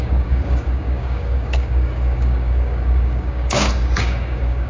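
A compound bow shot about three-quarters of the way in: a sharp crack as the string is released, then a fainter click about half a second later.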